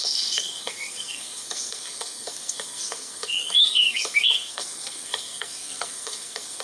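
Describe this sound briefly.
White-browed piculet calling.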